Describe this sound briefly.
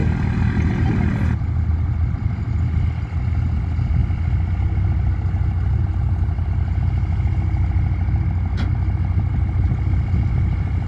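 Heavy vehicle engine running steadily at low revs.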